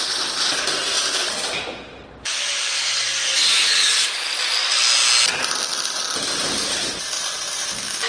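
Metalworking on steel: about two and a half seconds in, an angle grinder with a cut-off disc starts cutting steel plate with a loud, high hiss, throwing sparks. The stretches around it hold other shop noise, with MIG welding crackling near the end.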